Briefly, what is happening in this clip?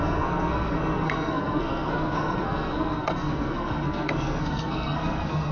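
Steady engine and road noise heard from inside a moving car.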